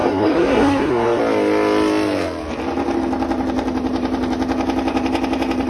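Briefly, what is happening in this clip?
MotoGP prototype race bikes' 1000 cc four-cylinder engines revving in the pit lane.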